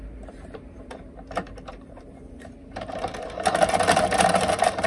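Scattered light clicks, then about three seconds in a small machine starts up with a loud, steady mechanical whirring.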